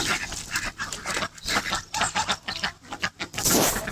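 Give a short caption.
Chickens clucking and calling, broken by two loud, sharp knocks.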